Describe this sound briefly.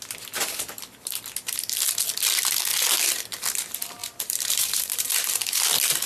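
Plastic shrink wrap being torn and crumpled off sealed trading-card hobby boxes, an irregular run of crackling and crinkling with louder rips now and then.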